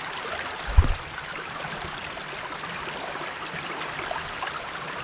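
Fast, shallow river water flowing and rippling past, a steady rush. About a second in there is one brief, loud, low thump.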